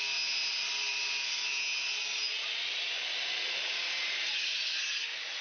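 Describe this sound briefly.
Power tool grinding a 304 stainless steel flat strip.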